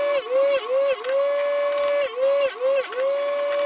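Electric chainsaw-chain grinder running with a steady whine, its pitch sagging briefly each time the wheel grinds a cutter tooth. The dips come three in quick succession, then a pause of about a second, then three more, each with a light click.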